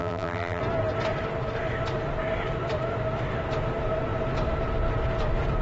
Kienberg, Berlin - summer bobsled run
During 2017, the IGA (international garden show) took place in this area. For some reason and among others, they built a summer bobsled run into the park. Only a few people seem to enjoy it, on a late winter Friday afternoon. The whole construction is constantly emitting mechanical and electric sounds. A questionable pleasure to my ears...
(SD702, SL502 ORTF)